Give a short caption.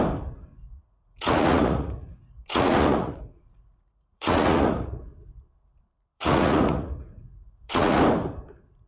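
Semi-automatic UKM belt-fed rifle in 7.62x54R firing Wolf LVE 148-grain light ball.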